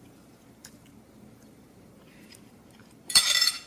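Light clicks of a fork picking up stewed corn from a china plate. A little over three seconds in, one loud burst of mouth noise lasts about half a second as a mouthful is taken and chewed.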